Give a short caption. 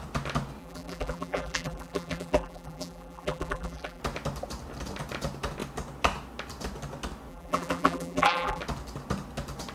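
Irregular clicking of typing on a computer keyboard, picked up by a participant's microphone on a video call.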